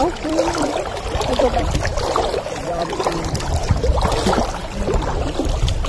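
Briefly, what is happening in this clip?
Shallow seawater lapping and sloshing, over a steady low rumble, with faint voices in the background.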